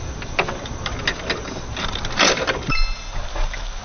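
Scattered knocks and clatter of wooden boards being handled on a pickup truck's wooden bed, with the loudest knock about two and a half seconds in.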